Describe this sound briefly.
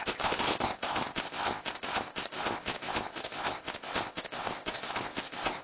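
Feet landing on the floor during jumping jacks.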